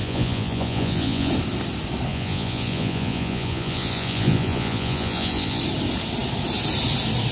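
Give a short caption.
Ptx48 narrow-gauge steam locomotive running.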